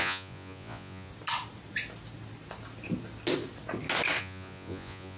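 Close-up eating sounds: short smacks and slurps from eating slimy okra soup and fufu by hand, coming every second or so at irregular intervals. The loudest slurp is about four seconds in.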